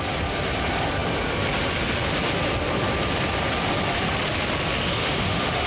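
Wind of a close tornado: a steady, loud rushing noise on camcorder audio, with gusts buffeting the microphone in a low flutter.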